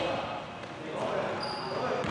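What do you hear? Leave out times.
Indoor basketball game: players' voices and calls echoing in a large gym hall, with the ball bouncing on the hardwood court.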